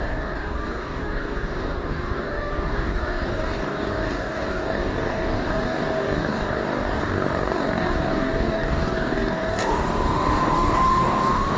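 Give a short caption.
Radio-controlled model airplane's motor running at a steady pitch, heard through a small onboard camera.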